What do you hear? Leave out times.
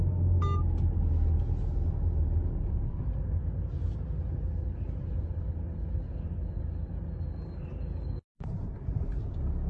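Steady low rumble of a car heard from inside the cabin, with a few faint clicks.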